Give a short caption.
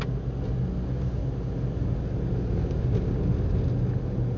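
Inside a moving car: a steady low rumble of engine and tyre noise that grows slowly louder as the car drives along the street.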